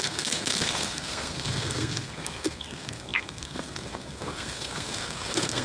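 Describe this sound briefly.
Young elephant browsing in leafy bush: leaves rustle and twigs snap and crackle as its trunk pulls branches down to feed.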